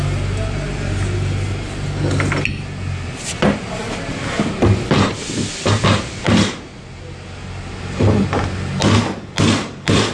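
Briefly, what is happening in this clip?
Claw hammer striking, driving nails into a wooden strip on a door frame, in several quick runs of sharp blows with pauses between. A low steady hum comes and goes in the pauses.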